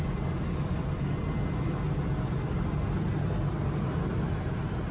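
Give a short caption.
Road and engine noise inside a BMW 4 Series cabin at highway speed.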